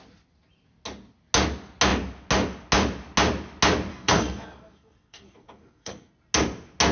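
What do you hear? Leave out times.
Hammer blows on a metal lid frame.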